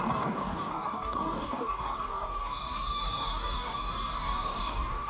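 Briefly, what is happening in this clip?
Scuba diver breathing through a regulator underwater.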